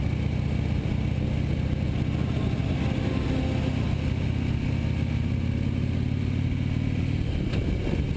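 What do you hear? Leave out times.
Harley-Davidson motorcycle's V-twin engine running while riding, its pitch rising several times as it accelerates through the gears.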